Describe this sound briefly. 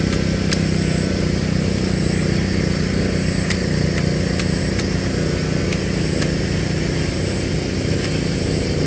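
A small engine running steadily.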